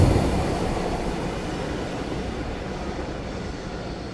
In mittlerer Höhe, auf dem denkmalgeschützten, heute aber stillgelegten und zum Spazierweg umgenutzten Bahnviadukt, kündigt sich der auf nächsthöhere Ebene vorbeifahrende Zug bereits von Ferne an: zuerst ein Grollen, dann ein Sirren, schliesslich sein ganzes Gewicht, das alles andere verdrängt. Obwohl der Ort beinahe menschenleer ist, projiziert sich allerlei Menschliches über die gegenüberliegende, nun funktionslos gewordene Brandschutzwand eines Wohnblocks zu dem erhabenen Ort.
Art and the City: Hans Josephsohn (Grosse Liegende, 1995-2001)
Zürich District, Switzerland